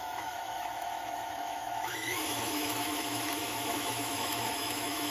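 KitchenAid stand mixer running steadily, its flat beater turning through thick cookie dough (creamed butter, brown sugar, eggs and vanilla) in a glass bowl. The motor's tone shifts slightly about one and a half seconds in.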